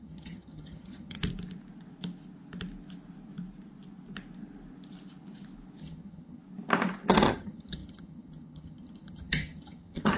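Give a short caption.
Hands fastening a plastic cable tie around battery leads and a fuse holder: scattered small plastic clicks and rattles.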